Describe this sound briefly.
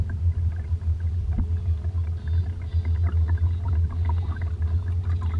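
Steady low hum of a Torqeedo Travel electric outboard motor pushing a small dinghy at trolling speed, with faint ticks of water against the hull.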